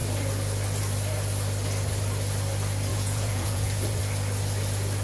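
Aquarium water bubbling over a steady low hum from the tank's pump.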